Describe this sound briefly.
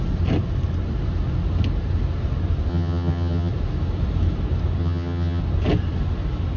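Steady low road and tyre noise heard from inside a car driving on a wet, slushy freeway.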